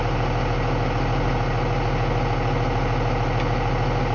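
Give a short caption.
Box truck engine idling steadily, heard from inside the cab as a low, even rumble with a steady hum.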